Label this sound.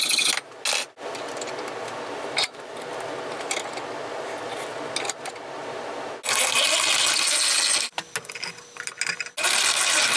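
drill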